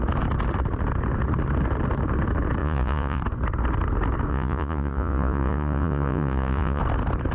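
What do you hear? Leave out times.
Racing kart's engine running at low speed, heard from a camera mounted on the kart, with wind noise on the microphone.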